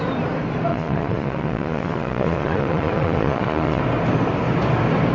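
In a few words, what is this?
roller coaster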